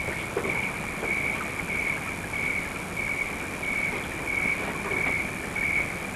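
Cricket chirping, a steady high pulsed trill repeating about twice a second.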